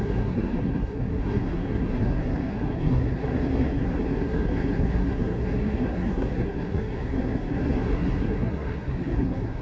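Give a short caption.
Empty coal hopper cars of a freight train rolling past close by: a steady rumble with the clickety-clack of wheels over the rail joints.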